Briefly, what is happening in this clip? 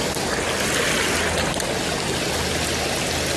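Creek water running over a shallow, stony riffle: a steady rush.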